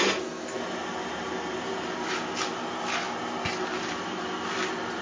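A sharp clunk about a fifth of a second in as a 1968 Hardinge TFB toolroom lathe is switched on, then the lathe's drive running with a steady mechanical hum and a few light ticks.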